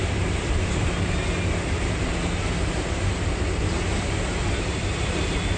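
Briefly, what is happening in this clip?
A motor yacht's engine drones steadily under way, with a constant rush of wind and water passing the hull.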